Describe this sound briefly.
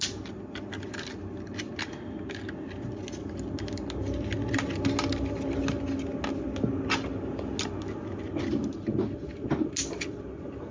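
Scattered sharp clicks and taps of small plastic parts being handled, as the DJI Mini 4 Pro's cover is pressed and snapped back onto the drone body.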